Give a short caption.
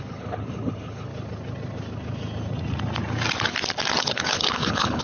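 A car engine idling with a steady low hum while its tyre rolls over hard plastic toys, crushing them with bursts of crackling and crunching.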